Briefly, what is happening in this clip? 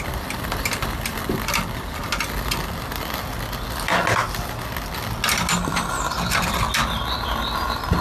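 Sporadic metal clicks and taps as the burner tray of a Wilesco D305 toy steam engine is pushed in under the boiler and set in place.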